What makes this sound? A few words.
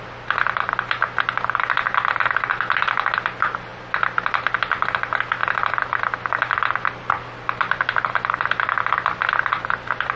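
mechanical keyboard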